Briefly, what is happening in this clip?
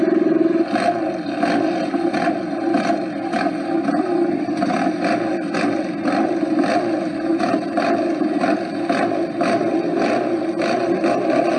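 Sprint motorcycle engines: one runs hard with its pitch climbing slowly.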